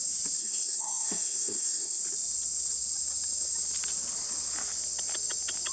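Steady, high-pitched drone of insects, unbroken throughout. A faint short chirp sounds about half a second in, and a few faint clicks and a short call come near the end.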